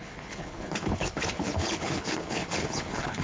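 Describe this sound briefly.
Rustling and scratching in fleece dog bedding and a duvet.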